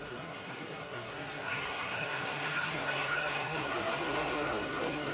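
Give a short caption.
Airbus A340-600's four Rolls-Royce Trent 500 jet engines spooling up to take-off power.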